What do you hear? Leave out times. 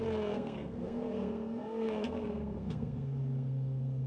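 Alfa Romeo TZ3 Stradale's Viper-derived V10 idling and revved hard while parked, in three sets of quick throttle blips, each blip jumping up in pitch and falling straight back to a steady idle between the sets.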